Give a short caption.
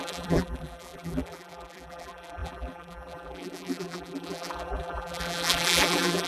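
Small sea waves washing onto a shallow sandy shore, with wind buffeting the microphone.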